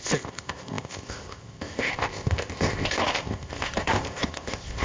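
Cardboard advent calendar door being pried and torn open by hand: irregular crinkling and tearing of paperboard, loudest in a cluster about three seconds in and again about a second later.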